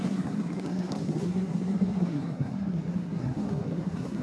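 An engine running with a steady low drone that holds an even pitch throughout.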